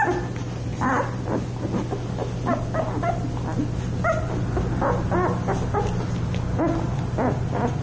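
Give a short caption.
Nine-day-old puppies whimpering and squeaking.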